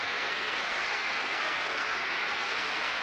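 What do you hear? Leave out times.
Large audience applauding steadily, a dense even clatter of many hands clapping.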